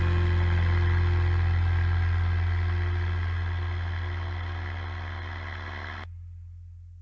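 Paramotor's EOS100 two-stroke engine running with a steady low drone. It fades out gradually, and its higher hiss cuts off suddenly about six seconds in.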